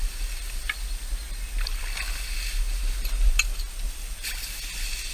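Wind rumbling on the microphone, with small water splashes and a few sharp clicks as a hooked silver Prussian carp is played at the surface and brought to the landing net.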